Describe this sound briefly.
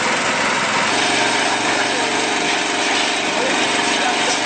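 Engines running steadily under the hiss of high-pressure water spray. The pitch of the hum shifts abruptly several times.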